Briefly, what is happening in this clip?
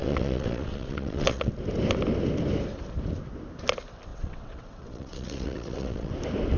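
Wind buffeting a GoPro's microphone as a mountain bike descends a dirt trail at speed, with tyre rumble and scattered sharp clicks and rattles from the bike over bumps.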